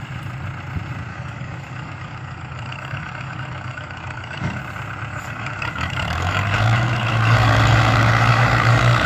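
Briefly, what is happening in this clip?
Diesel engines of two Belarus 510 tractors working hard under load, hitched in tandem to pull a stuck, loaded sugarcane trolley.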